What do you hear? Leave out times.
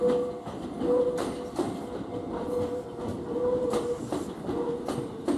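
Fujikyu electric train approaching and passing close below, its wheels clicking rhythmically over the rail joints and switch points.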